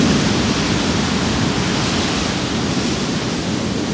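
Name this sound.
ocean waves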